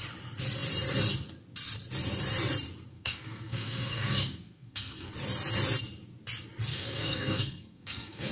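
12C27 stainless steel pocket-knife blade being drawn in long strokes across an oiled Norton India Fine sharpening stone, a dry rasping scrape with each pass. There is about one stroke every one and a half seconds, each separated by a short pause.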